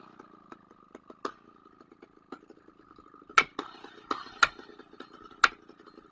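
Chainsaw idling quietly after a cut, with irregular sharp cracks and snaps, the loudest a few seconds in.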